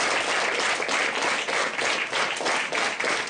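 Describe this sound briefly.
Crowd applause in a theatre.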